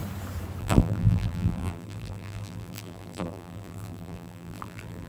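Water lapping and slapping against a small boat's hull in irregular splashes, the loudest about a second in, over a low steady hum.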